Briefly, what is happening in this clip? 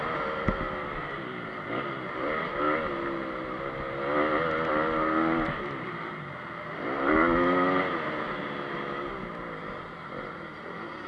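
Honda CRF250 single-cylinder four-stroke motocross engine under hard riding, its pitch climbing and dropping again and again as the throttle opens and closes. A few short knocks from the bike over the rough track.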